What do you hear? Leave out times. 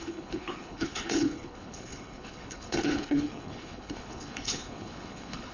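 Scattered light clicks and knocks of a glass light shade handled and set into the metal fitter of a ceiling fan light kit.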